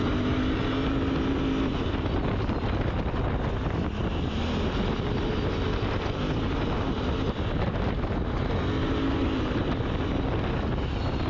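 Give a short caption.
ATV engine running under way on a gravel trail, its pitch rising and falling again and again with the throttle, over a steady rush of noise.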